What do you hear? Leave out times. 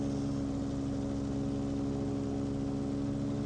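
Gyrocopter's engine and pusher propeller heard from the cockpit, a steady drone.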